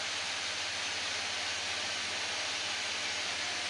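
Commercial reverse-osmosis water plant running: a steady motor hum from its pump under an even rush of water through the system.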